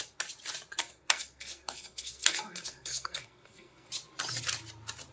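A deck of tarot cards being shuffled by hand, packets of cards split and slapped back together in a rapid, uneven string of short clicks, several a second.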